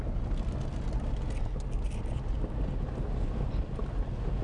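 Steady road and engine noise inside a moving SUV's cabin, with wind buffeting the microphone.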